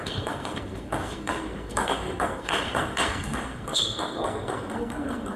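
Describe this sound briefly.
Table tennis rally.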